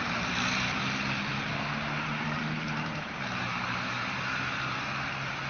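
Three-engined McDonnell Douglas MD-11F freighter's jet engines running at low power as it taxis: a steady hum with a hiss over it, the hum shifting slightly a little over halfway through.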